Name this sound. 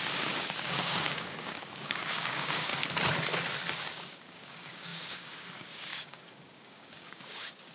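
fabric rustle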